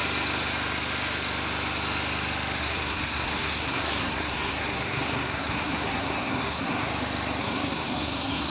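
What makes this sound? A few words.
lawn mower engine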